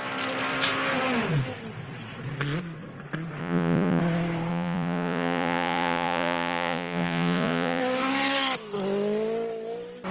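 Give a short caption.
Peugeot 405 T16 Grand Raid rally car's turbocharged four-cylinder engine at full race effort, its pitch climbing and dropping over and over through gear changes and corners.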